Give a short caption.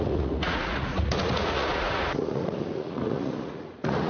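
Skateboard and roller-skate wheels rolling and banging on a wooden skate ramp: a loud, hollow rumble with sharp knocks. The sound shifts abruptly several times as it cuts between runs.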